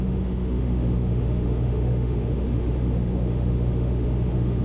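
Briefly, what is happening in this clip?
Single-engine light airplane's piston engine and propeller droning, heard from inside the cockpit, as the plane lands and rolls out on the runway.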